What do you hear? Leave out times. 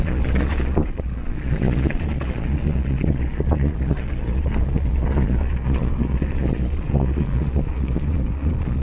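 Wind buffeting the microphone of a mountain-bike action camera on a fast dirt-trail descent, with many short knocks and rattles from the bike over the rough ground.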